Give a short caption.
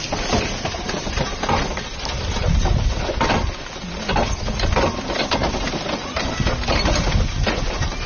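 Wooden bullock cart rolling along under load, its spoked wooden wheels and wooden frame rattling and knocking irregularly over a low rumble.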